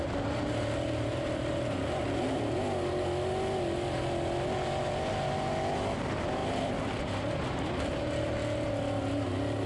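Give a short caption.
GM 602 crate V8 of a dirt-track Sportsman race car, heard from inside the cockpit at racing speed.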